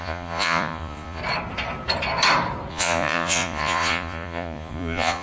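Metal clanks and clicks of a Brandon FHD dump body's tailgate safety door locks being pulled off and set aside: four sharp metallic knocks spread over a few seconds, over a steady low rumble.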